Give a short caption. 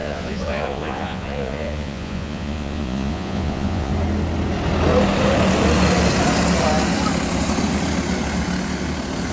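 A pack of small race cars lapping a dirt oval, their engines running steadily.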